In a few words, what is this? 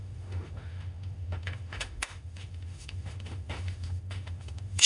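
angle grinder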